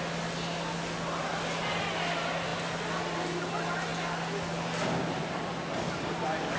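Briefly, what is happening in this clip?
Echoing indoor-pool ambience: a steady ventilation hum under crowd chatter.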